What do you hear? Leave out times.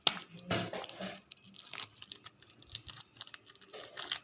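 A small plastic bag being torn open and handled, crinkling and crackling.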